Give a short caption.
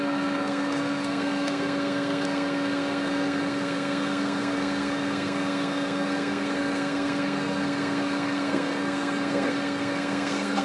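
PTO-driven Stanley Logger firewood processor running.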